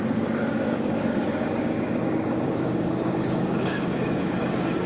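Double-stack intermodal well cars rolling past, their steel wheels on the rails making a steady rumble with several steady whining tones over it.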